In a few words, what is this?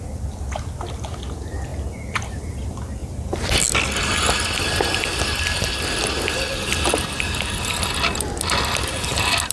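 fishing reel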